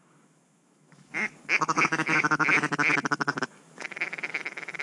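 Duck call blown close by: a loud run of rapid quacks lasting about two seconds that stops abruptly, followed by a quieter fast chatter.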